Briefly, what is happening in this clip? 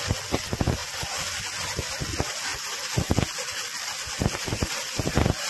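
Garlic paste frying in hot oil with fried onions in a kadai: a steady sizzling hiss, with scattered clicks and scrapes of a metal spatula stirring against the pan.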